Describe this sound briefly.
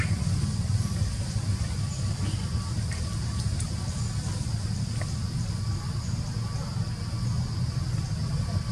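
Steady outdoor ambience: a constant low rumble under a steady high insect hum, with a few faint clicks.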